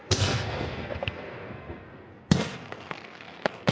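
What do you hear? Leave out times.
Aerial firework shells bursting overhead.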